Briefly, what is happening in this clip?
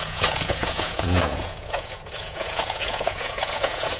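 Hands working a small cardboard box open and drawing out a plastic-wrapped part: cardboard flaps scraping and snapping, with sharp irregular clicks and the crinkle of plastic wrap.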